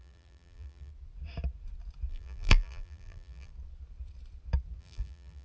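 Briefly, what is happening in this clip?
Footsteps on a dry forest trail, with a few sharp crunches or snaps.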